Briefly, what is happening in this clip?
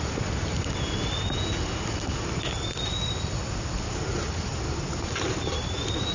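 Twigs burning in a stainless steel twig stove, crackling with sharp, irregular pops.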